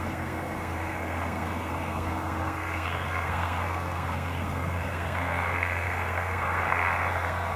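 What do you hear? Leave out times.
Single-engine propeller ultralight airplane flying overhead.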